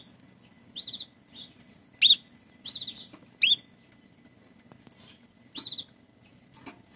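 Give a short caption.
Red canaries calling: a hen's short, sharp chirps at irregular intervals, sometimes two or three in quick succession, answered by a male canary.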